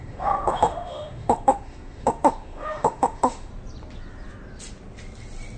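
Aseel rooster clucking: a run of short, sharp clucks, most of them in the first three and a half seconds, then it goes quiet.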